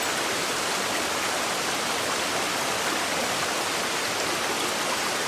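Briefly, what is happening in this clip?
Steady, unbroken rush of water, an even hiss with no pauses or changes.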